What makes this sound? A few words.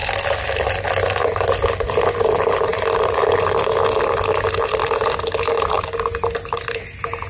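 liquid pouring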